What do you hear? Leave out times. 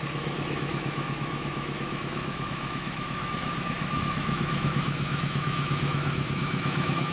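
Diesel locomotive hauling a passenger train approaching, its engine's steady, rhythmic low rumble growing louder throughout.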